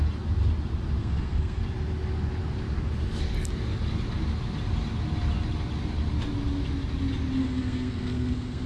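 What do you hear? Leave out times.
Passenger boat's engine running with a steady low drone and a faint hum that drifts slightly in pitch, heard from the deck.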